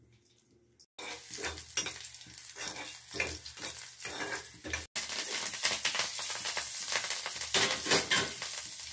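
Tempering of green and red chillies, seeds and curry leaves sizzling in hot oil in a kadai while a spatula stirs it. The sizzle starts suddenly about a second in, breaks off for an instant about halfway through, and comes back louder.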